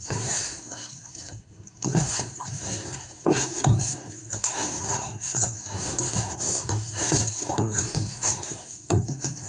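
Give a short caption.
Monkey bread dough being kneaded by hand in a stainless steel mixing bowl: irregular squishing and rubbing, with a few sharp knocks as the dough and bowl are pushed about.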